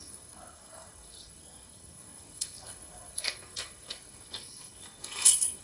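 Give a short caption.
Small metal parts clicking and clinking as a thrust bearing, washers and a nut are fitted by hand onto the threaded shaft of a steel stand upright, with a close pair of sharp clicks.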